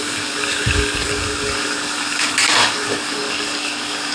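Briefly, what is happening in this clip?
Steaks sizzling as they fry in a ridged grill pan, over a steady low hum.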